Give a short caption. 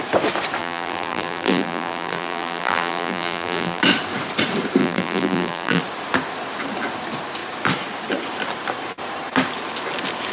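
A large paper printout being handled and pressed by hand onto foam board: soft paper rustles with scattered light taps and knocks.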